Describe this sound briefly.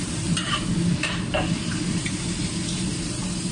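Beef and bell peppers sizzling in a wok while a metal ladle stirs and scrapes against the pan, over a steady low rumble.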